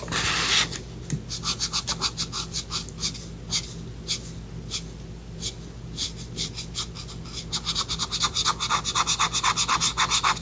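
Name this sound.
marker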